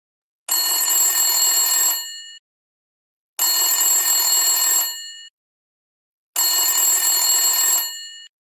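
Telephone ringing three times, about three seconds apart, each ring lasting about a second and a half before a short fade: an outgoing call waiting to be answered.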